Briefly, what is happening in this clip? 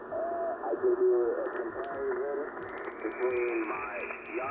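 Icom IC-705 transceiver receiving single-sideband voice on the 10-metre band: thin, band-limited speech from distant stations over a steady hiss of band noise, which the operator puts down to interference from his off-grid solar setup.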